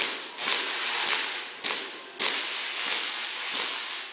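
High-voltage spark discharges from indoor lightning machines: a series of sharp cracks, each running on into a loud crackling hiss for up to a second or so, as the arcs strike again and again.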